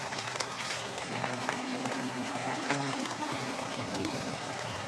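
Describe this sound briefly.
Sarciado sauce of tomato, onion and egg simmering and sizzling in a nonstick wok around fried tilapia, with a steady crackle as a spatula stirs it.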